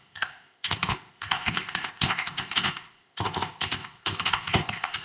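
Typing on a computer keyboard: quick runs of key clicks broken by a few brief pauses.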